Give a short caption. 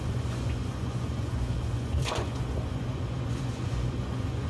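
Steady low hum of commercial kitchen equipment, with about nine sharp knocks and clinks scattered through it as things are handled at the steaming steel pot.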